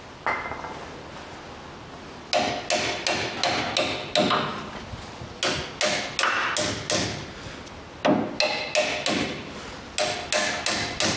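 A hammer striking steel: a single blow, then quick bursts of four to six ringing blows, on a front suspension arm bolt seized by rust in the bushing's inner sleeve.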